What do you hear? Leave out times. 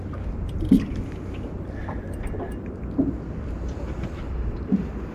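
Low steady rumble of wind and water around a small fishing boat, with a few scattered knocks and handling sounds.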